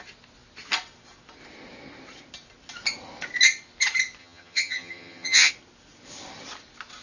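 Copper pipe clinking against the steel chuck and frame of a hand drill as they are handled: a string of sharp metallic clicks and clinks, several ringing briefly, the loudest about five and a half seconds in.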